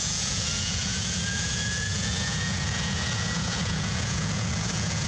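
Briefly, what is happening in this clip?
Boeing 737-800's CFM56-7B turbofan jet engines spooling up to takeoff thrust.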